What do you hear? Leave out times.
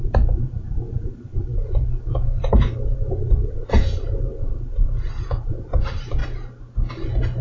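Stylus nib tapping and stroking on the screen of an XP-Pen Artist 15.6 Pro pen display: irregular light taps and short scratchy strokes, over a low steady hum.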